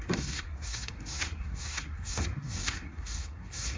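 Foam brush swishing diluted Mod Podge across a paper journal page in quick, even strokes, about three a second.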